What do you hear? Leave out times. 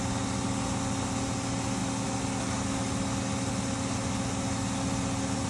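Case 1570 tractor's diesel engine running steadily under load while pulling a five-bottom plow, an even drone with no change in speed.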